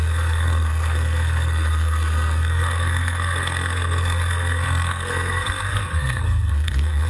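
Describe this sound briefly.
ATV engine running loud and close as the quad is ridden along a muddy trail. Its pitch rises and falls as the throttle opens and closes, with a few brief lulls.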